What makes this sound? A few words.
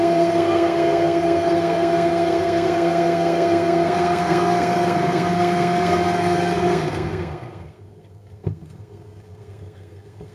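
immersion blender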